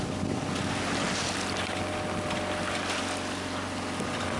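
Sailboat under way: wind on the microphone and water washing past the hull, over a steady low hum.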